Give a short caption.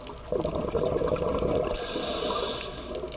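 Scuba regulator breathing heard through an underwater camera.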